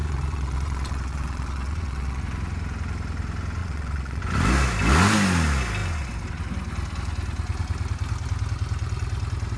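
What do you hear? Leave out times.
A 1985 Honda Rebel CMX250C's small air-cooled parallel-twin engine idling steadily through its stock exhaust.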